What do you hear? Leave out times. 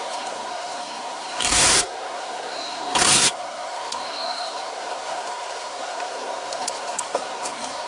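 Welder tack-welding the steel truss pieces onto a Dana 60 axle housing.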